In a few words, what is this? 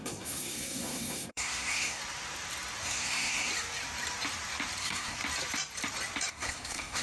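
knife sharpening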